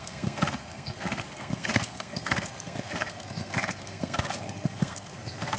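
Horse cantering on an arena's sand footing: a steady, even rhythm of hoofbeats.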